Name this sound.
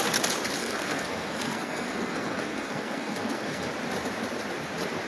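dog footsteps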